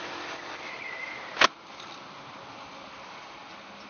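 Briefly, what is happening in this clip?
Yamaha YBR125's single-cylinder 125cc engine running at road speed under a steady rush of road and wind noise.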